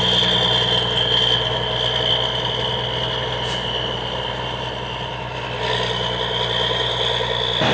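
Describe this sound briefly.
Big Bud 525/50 four-wheel-drive tractor's Detroit Diesel 16V-92 engine running steadily while pulling a folded soil finisher, heard in several abrupt cuts.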